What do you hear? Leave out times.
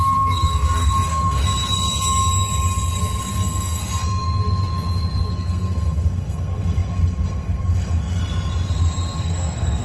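Freight train rolling along the track with steady, high-pitched wheel squeal over a low rumble.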